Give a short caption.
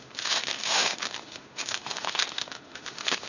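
Wrapper of a baseball card pack crinkling and tearing as the pack is opened by hand.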